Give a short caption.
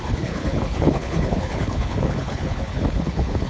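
Steam-hauled passenger train running, heard from an open coach window: a steady loud rushing noise with the wheels clicking irregularly over the rail joints.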